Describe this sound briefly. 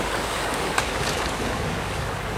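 Steady rushing water noise like surf.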